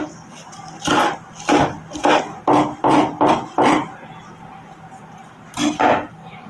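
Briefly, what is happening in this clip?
Large kitchen knife chopping fresh coriander on a wooden cutting board.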